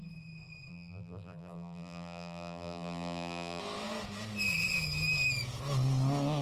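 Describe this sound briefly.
Rally cars' engines revving hard, one car after another, with the pitch climbing and dropping at each gear change as they accelerate out of a bend.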